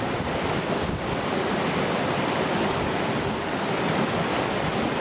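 Small waterfall on a mountain stream, water rushing and splashing steadily into a rock pool.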